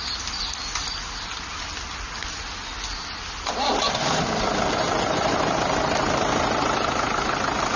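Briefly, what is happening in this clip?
Steady rain with faint chirping.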